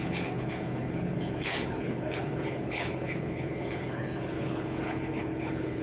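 Corded electric hair clipper with a number 3 guard buzzing steadily as it cuts up the side of the head. Several short, crisp rustles come through as it passes through the hair.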